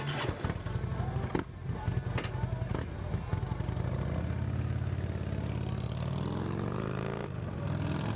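Harley-Davidson Street Glide's V-twin, fitted with aftermarket Vance & Hines pipes, starting up and revving, then pulling away as the bike is ridden off.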